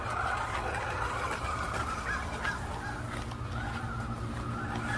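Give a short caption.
Small RC monster truck's electric motor and drivetrain whining, the pitch wavering up and down with the throttle as it drives over grass.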